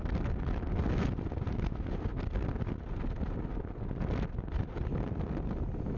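Heavy wind buffeting the microphone while riding in a moving vehicle, over a steady low rumble of the vehicle on the road.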